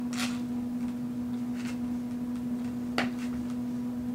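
Dog gnawing a rawhide bone: a few faint clicks and crunches of teeth on the rawhide, the clearest about three seconds in, over a steady low hum.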